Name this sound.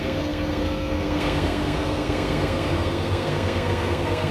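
traffic noise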